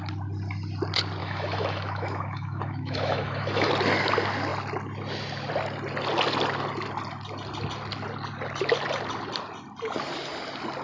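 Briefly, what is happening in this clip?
Lake water lapping at the shoreline in irregular washes.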